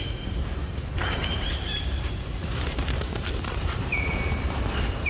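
Steady high-pitched drone of insects in the forest, over a low rumble. Near the end two short high whistled notes come about a second apart.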